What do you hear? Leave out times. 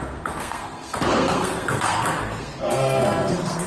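Table tennis rally: the plastic ball ticking sharply off bats and table in a run of quick hits, with voices calling out between points.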